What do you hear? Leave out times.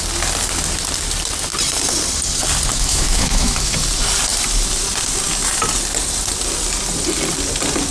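Skewered pieces of heart meat sizzling over hot charcoal, a dense steady hiss with scattered sharp crackles and clicks.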